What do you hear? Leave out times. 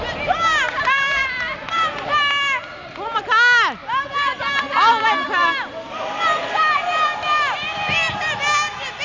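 Basketball sneakers squeaking on a gym floor during play: a dense run of short, arching high-pitched squeals as the players start, stop and cut.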